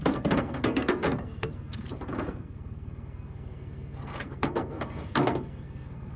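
Cummins diesel truck engine idling steadily, heard from inside the cab. Clusters of short clunks and rattles, louder than the engine, come in the first second and a half and again about five seconds in.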